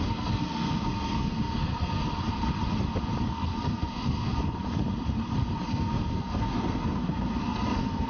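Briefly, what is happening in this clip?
Steady wind noise on a bicycle-mounted action camera's microphone during a fast downhill ride, with a thin steady high tone over it.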